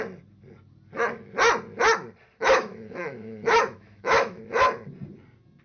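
A large dog barking repeatedly, about eight loud single barks, stopping about four and a half seconds in.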